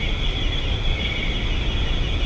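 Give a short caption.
A steady high, pulsing trill of insects chirping in the undergrowth.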